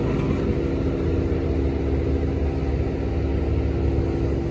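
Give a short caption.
Front-loading garbage truck's engine running as the truck drives up close, a steady hum with low rumble.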